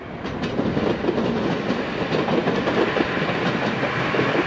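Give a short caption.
Endeavour diesel multiple-unit railcars passing on the track.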